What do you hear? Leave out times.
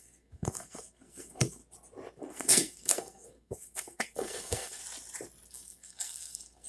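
Cardboard box being handled and turned over.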